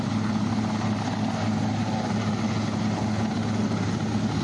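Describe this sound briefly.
Westland Sea King helicopter hovering, its rotor and twin turbines making a loud, steady noise with a constant low hum.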